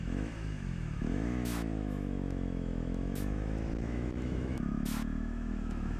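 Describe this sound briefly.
KTM 125 Duke single-cylinder engine with an Akrapovic exhaust, revving up and easing off through the gears under way.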